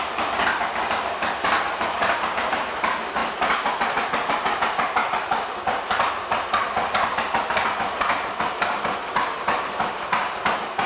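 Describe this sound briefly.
Harley-Davidson Sportster 883's air-cooled Evolution V-twin running, probably at idle, through aftermarket exhaust pipes. It makes a loud, fast, uneven clatter of exhaust pulses and engine knocks that goes on steadily.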